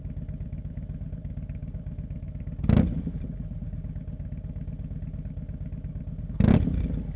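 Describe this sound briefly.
Harley-Davidson bagger's V-twin through a Bassani Road Rage B4 2-into-1 megaphone exhaust, idling with a steady beat.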